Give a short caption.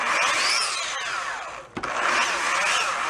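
Ridgid belt sander with a fine-grit belt sanding a wooden snare drum shell, flattening a sawn-off plug flush with the shell. The whine rises and falls as the sander is worked.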